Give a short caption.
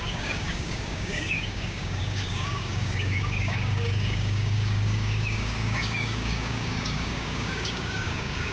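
Outdoor town ambience: scattered bird calls, crows among them, over a steady low rumble.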